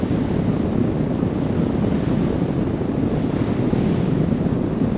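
Strong wind buffeting the microphone at the front of a moving river boat: a steady, heavy low rumble.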